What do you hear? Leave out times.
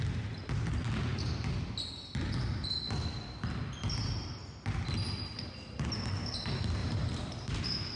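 Several basketballs bouncing irregularly on a gym floor, with short high squeaks from sneakers on the court.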